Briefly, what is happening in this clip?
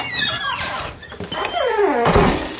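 A door creaking on its hinges: a high squeak falling in pitch.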